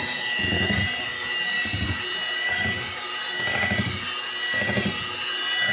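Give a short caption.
Electric hand mixer running steadily with a constant motor whine, its beaters churning through banana bread batter as flour is beaten in. The lower churning sound shifts as the beaters move around the plastic bowl.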